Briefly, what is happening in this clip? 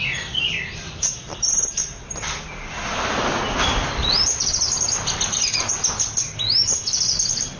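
Orange-headed thrush (anis merah) singing phrase after phrase of quick, chirping, downslurred notes with short pauses between them. The bird is half in breeding condition.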